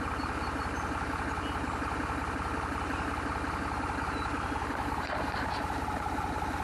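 Tractor engine running at a steady speed with an even, fast low throb. A single sharp knock comes about five seconds in.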